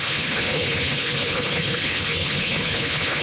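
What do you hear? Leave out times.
Bathroom tap running steadily into a sink while a man splashes water on his face, rinsing shaving lather off between shaving passes, with a few brief splashes.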